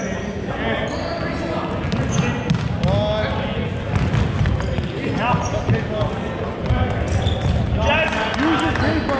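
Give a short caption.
Indoor soccer being played on a wooden hall floor: the ball is struck and bounces with sharp knocks, shoes give short high squeaks, and players shout to each other several times.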